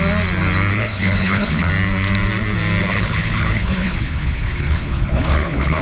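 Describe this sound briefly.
KTM 150 SX two-stroke motocross engine running hard under racing throttle. Its pitch keeps rising and falling with throttle and gear changes.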